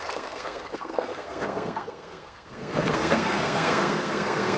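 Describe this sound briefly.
Kayak paddling: irregular paddle splashes and water lapping close to the hull.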